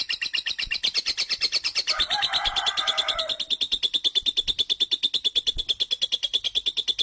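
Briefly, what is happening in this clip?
Lovebird 'ngekek': one long, rough, high-pitched chattering trill of very rapid notes, unbroken throughout.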